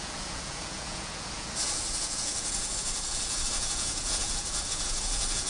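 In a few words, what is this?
grain pouring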